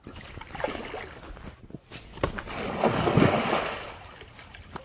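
A hooked rohu thrashing at the surface on the line, churning and splashing the water in uneven bursts, loudest about three seconds in. A sharp click is heard about two seconds in.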